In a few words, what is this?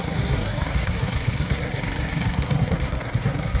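motorcycle engine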